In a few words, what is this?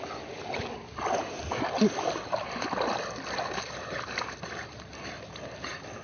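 dog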